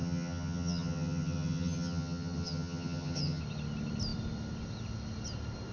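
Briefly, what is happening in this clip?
Steady low hum.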